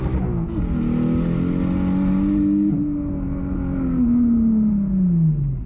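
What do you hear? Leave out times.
Toyota 7M-GTE turbocharged inline-six in a race-prepared VK Commodore, heard from inside the cabin under hard driving.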